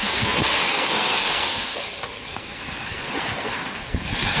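Wind buffeting the microphone, with a rushing wash of water around a small boat. The wash swells early on and again near the end.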